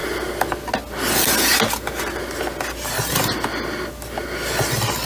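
Bone folder dragged along the groove of a We R Memory Keepers Explosion Board, pressing a score line into patterned paper, with faint scraping and rubbing of paper on the board. A few light clicks come about a second in and twice more shortly after.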